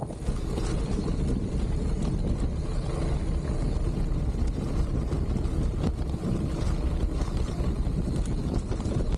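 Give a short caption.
Wind rushing over the camera microphone and bicycle tyres rumbling on a gravel dirt road during a fast mountain-bike descent. It is a loud, steady rush, heaviest in the low range.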